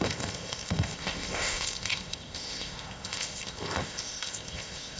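A few separate sharp clicks and knocks, about four in five seconds, from fishing gear being handled in a kayak, over a faint steady hiss.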